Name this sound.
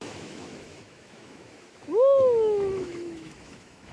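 ocean waves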